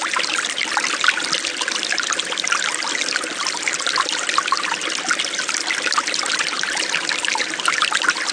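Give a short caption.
River stream flowing steadily, with a dense patter of small splashes and gurgles.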